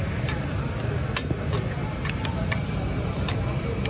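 Metal spatulas striking a flat iron tawa while liver is fried, about ten irregular clanks, some leaving a short metallic ring, over a steady low background rumble.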